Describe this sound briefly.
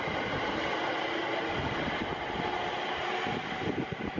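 An electric commuter train moving past along the platform, its motors and wheels on the rails getting louder as it picks up speed.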